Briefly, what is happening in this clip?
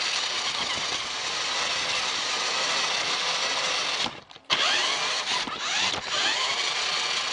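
Toy remote-control car's small electric motor and gears whining, the pitch rising and falling over and over as it speeds up and slows down.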